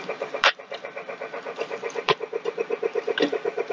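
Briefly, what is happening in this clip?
Toy train running on its track.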